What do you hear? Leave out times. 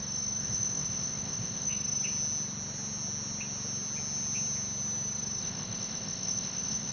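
Steady chorus of insects chirring, a shrill high drone that swells and fades a few times over a low steady hum.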